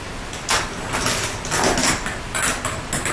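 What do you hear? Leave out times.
Plastic balls clicking and rattling through a K'nex ball machine's plastic track and parts.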